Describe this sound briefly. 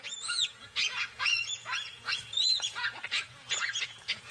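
Baboons calling in alarm.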